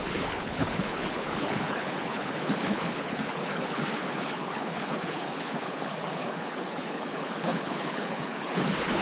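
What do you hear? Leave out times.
Whitewater rapids of a fast glacial river rushing and splashing close around a canoe hull as it runs the rapids, a loud, steady roar.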